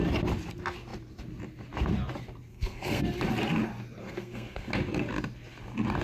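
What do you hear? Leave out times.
Scattered small clicks, taps and scrapes from prying at a glued rivet cap on a plastic armor belt.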